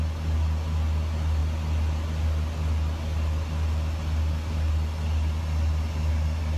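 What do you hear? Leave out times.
Turboprop airliner's engines and propellers heard inside the cockpit on final approach.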